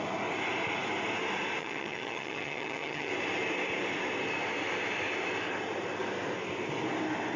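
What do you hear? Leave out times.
Vacuum cleaner running steadily, its crevice nozzle sucking along the edge of the carpet at the skirting board, with a couple of small knocks from the nozzle.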